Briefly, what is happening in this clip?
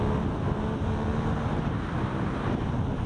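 Quad (ATV) engine accelerating through the gears, its pitch climbing and dropping back at each shift several times, under heavy wind noise on the helmet-mounted microphone.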